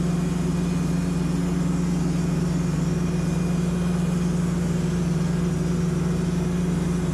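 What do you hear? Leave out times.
Wood-Mizer LT35 portable band sawmill running, its engine holding a steady, even hum.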